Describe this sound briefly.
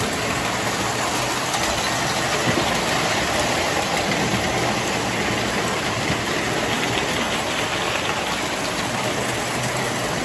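Model steam locomotives and their cars running on three-rail metal toy train track: a steady mechanical noise of wheels on the track and the locomotives' motors.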